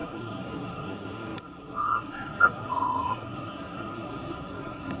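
A person whistling a short phrase of four clear notes, the last one longest and lowest, over a steady background hum, with a single click just before.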